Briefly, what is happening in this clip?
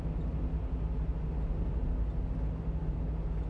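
Steady engine and road drone inside a moving 1-ton box truck's cab at highway speed, with a low hum throughout.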